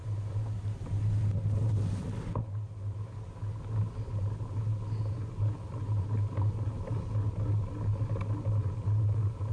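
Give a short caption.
Wind rumbling on the microphone and the rattle and knocks of a mountain bike riding over a rough dirt track, as heard from a camera on the bike or rider.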